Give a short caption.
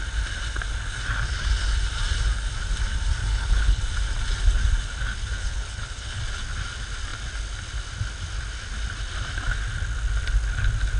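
Snowboard sliding down a snow slope, its base and edges scraping and rumbling over the snow, with wind noise on the pole-mounted GoPro Hero3 Black's microphone.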